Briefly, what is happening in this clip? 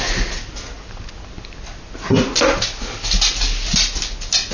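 Two poodles at play, making bursts of rough, whining dog noises.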